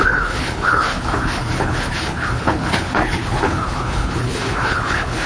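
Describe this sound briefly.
Hand-held whiteboard eraser rubbed back and forth across a whiteboard in scrubbing strokes.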